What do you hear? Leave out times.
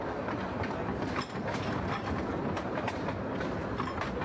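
Riding aboard a narrow-gauge steam train on the move: steady running noise with many irregular clicks and knocks from the wheels and rails.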